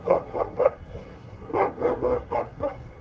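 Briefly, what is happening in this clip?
Large long-haired dogs barking in four quick runs of short barks, with brief pauses between the runs.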